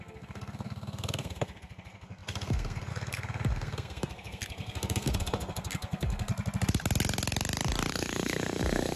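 Predator 301 cc single-cylinder engine on a mini trike running hard as the trike accelerates on dirt. It gets louder from about two and a half seconds in, and the pitch climbs over the last couple of seconds.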